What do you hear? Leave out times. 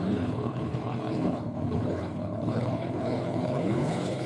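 Big mud trucks' engines revving hard, the pitch climbing and falling.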